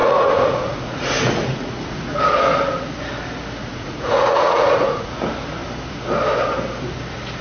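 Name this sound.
breathing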